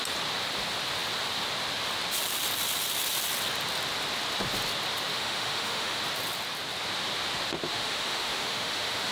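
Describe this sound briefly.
Steady rushing of a mountain valley stream. A few short sharp clicks or knocks sound over it.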